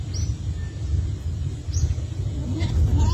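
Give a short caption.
Outdoor ambience: small birds chirping now and then in short high notes over a steady low rumble.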